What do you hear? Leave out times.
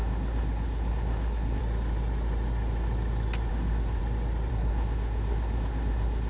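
Car engine idling, heard from inside the cabin as a steady low rumble.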